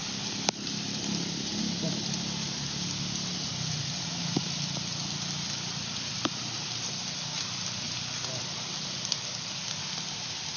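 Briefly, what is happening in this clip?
A steady outdoor hiss.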